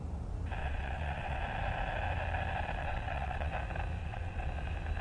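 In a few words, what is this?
train horn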